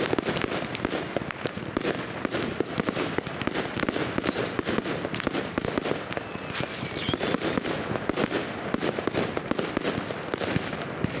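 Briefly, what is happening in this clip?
New Year's Eve fireworks going off in a dense stream of bangs and crackling.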